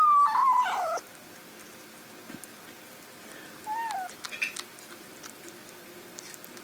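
A high whining animal cry, rising and then sliding down over about a second and a half, then a shorter falling cry about three and a half seconds in, followed by a few faint clicks.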